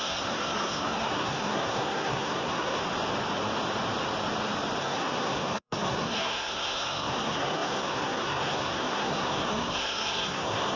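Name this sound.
angle grinder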